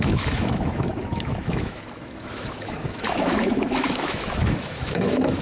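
A Lahontan cutthroat trout thrashing in a landing net at the water's surface, splashing in bursts that are quieter in the middle and strongest near the end, with wind on the microphone.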